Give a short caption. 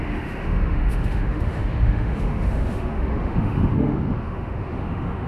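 City street traffic noise.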